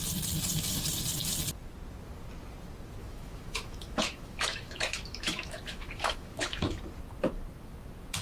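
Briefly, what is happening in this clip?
Fresh ginger rubbed on a ceramic grater plate: two long stretches of fast, fine rasping.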